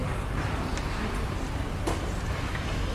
Sound effects > Human sounds and actions
MALLORCA TOWN 01
Recorded around a mixed-use neighbourhood of Palma in the early evening. A side street near a busier main road. Recorded with a Zoom H6, compressed slightly
foley, mallorca, ambience, town